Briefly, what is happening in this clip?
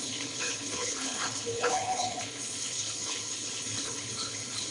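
Green vegetables stir-frying in a wok on a gas burner.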